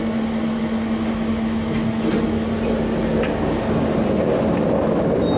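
Steady hum from a SMW traction elevator car standing open, which stops about three and a half seconds in. The general murmur of the metro station ticket hall grows louder, with a few light clicks.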